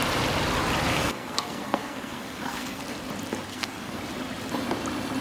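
A steady hiss that cuts off sharply about a second in, then a spoon stirring thick batter in a metal pot, with light scattered clicks of the spoon against the pot.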